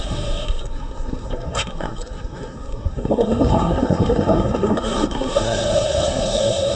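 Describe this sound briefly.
Scuba diver breathing through a regulator underwater: a hissing inhale.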